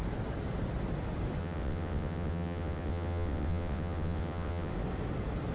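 City ambience: a steady, even low rumble of traffic with no single event standing out.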